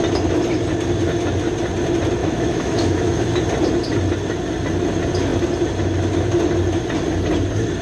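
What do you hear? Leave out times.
John Deere 450J crawler dozer's four-cylinder diesel running steadily at working speed, with the clanking of its steel tracks, as it rakes through stumps and brush.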